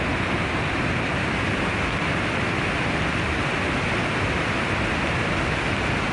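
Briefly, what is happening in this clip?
Floodwater rushing over a dam's overflow spillway in heavy rain: a steady, dense rush of water noise with no let-up, with a few faint ticks scattered through it.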